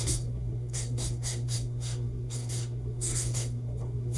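Felt-tip marker writing on a paper flip-chart pad: a run of short strokes, a few a second, over a steady low hum.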